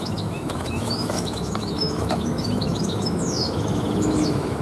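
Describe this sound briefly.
Wild birds chirping, a scatter of short high sweeping chirps, over a faint low hum. A few brief rustles of the cardboard box and plastic pad bag being handled.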